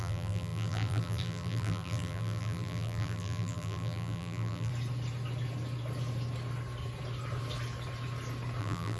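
Saltwater reef aquarium running: a steady low hum with the sound of moving water underneath, steady throughout.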